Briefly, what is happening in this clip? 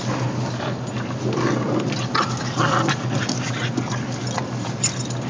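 Three small bulldog-type dogs (a Boston terrier, an English bulldog and a bulldog–shih tzu mix) playing tug over a rope toy: short, irregular dog play noises with scuffling and a few sharp clicks, over a steady low hum.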